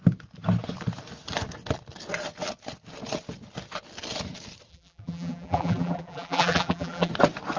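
Clear plastic shrink-wrap being torn and crinkled off a cardboard trading-card box, in two bouts with a short lull midway, as the box is handled and its lid lifted.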